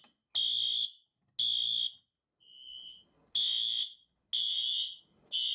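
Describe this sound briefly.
Fire alarm sounding the temporal-three evacuation pattern.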